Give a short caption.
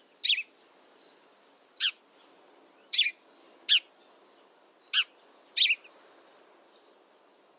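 House sparrows chirping.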